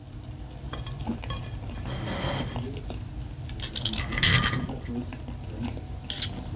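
Cutlery scraping and clinking on a plate, with a cluster of sharp clinks around the middle and another clink near the end.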